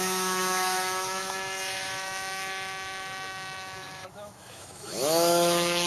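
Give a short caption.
Electric motor and propeller of a radio-controlled model airplane running with a steady whine.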